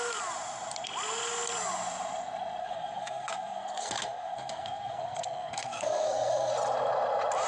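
Small electric motors of a radio-controlled model excavator whining as its arm moves, each move starting and stopping with a quick rise and fall in pitch, over a steady motor hum with a few sharp clicks. The hum grows louder about two-thirds through.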